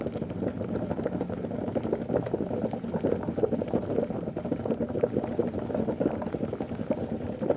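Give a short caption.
Liquid bubbling continuously, a light, dense patter of small bubbles that stays even throughout.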